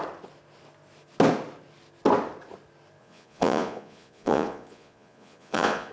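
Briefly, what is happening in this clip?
Pork brisket being chopped into portions with a heavy blade, about nine sharp chops through the meat onto the block, mostly in pairs.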